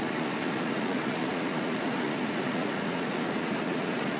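Steady fan-like hum of commercial kitchen machinery, with no clatter or knocks.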